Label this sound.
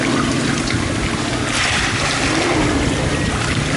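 waves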